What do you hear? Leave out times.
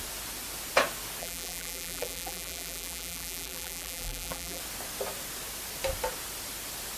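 Metal spoon clicking and scraping against the rim and side of a saucepan while a thick milk and China grass mixture is poured into a glass dish.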